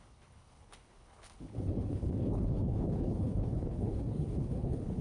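Steady rain falling. About one and a half seconds in, a deep rumble of thunder comes in suddenly and goes on rolling, far louder than the rain.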